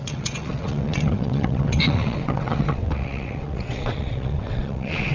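A metal garden gate being unlatched and swung open, with a run of clicks, knocks and rattles, then footsteps on dry garden soil.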